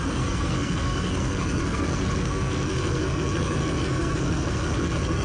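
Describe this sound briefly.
Wright R-1820 Cyclone radial engines of a Boeing B-17 Flying Fortress running at idle just after start-up. The sound is loud and steady.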